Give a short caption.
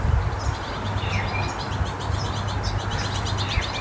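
Garden birdsong, faint: a small bird's rapid twittering trills with a few short downward-sliding notes, over a low steady rumble.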